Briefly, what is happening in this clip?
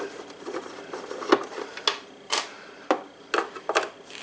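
Hand screwdriver backing screws out of an upright vacuum cleaner's plastic bottom cover plate.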